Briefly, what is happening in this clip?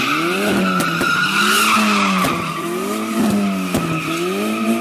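BMW E36 drifting on concrete.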